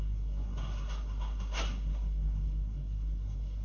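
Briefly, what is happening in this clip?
Steady electrical hum throughout, with a few short scraping cuts of a sharp chisel paring pine end grain down to the knife lines.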